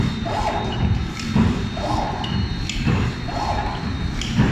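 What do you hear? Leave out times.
Back-side-sealing sugar stick packing machine running.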